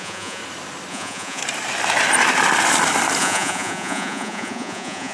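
Small dirt bike's engine running, then a loud burst of gravel crunching and spraying as the bike slides through the gravel about one and a half seconds in, fading over the next few seconds. Near the end the engine note rises slightly.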